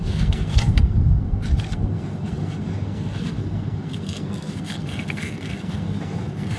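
Filleting knife cutting through a Spanish mackerel's skin and flesh along its back, in short scratchy scraping strokes.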